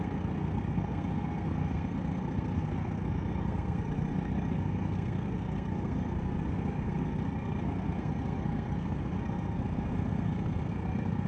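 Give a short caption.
Detroit Diesel Series 60 engine of a 2003 MCI D4500 coach running at a steady, unchanging pitch, heard from on board the bus.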